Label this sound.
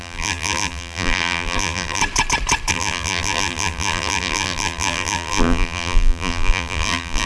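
paintball gun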